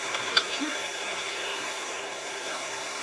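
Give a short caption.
KitchenAid Artisan stand mixer running steadily, its beater creaming butter in the steel bowl as sugar is poured in.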